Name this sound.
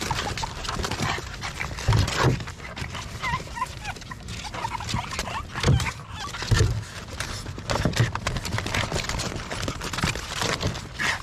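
puppy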